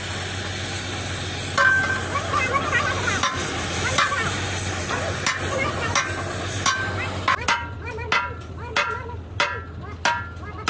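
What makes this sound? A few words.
hammer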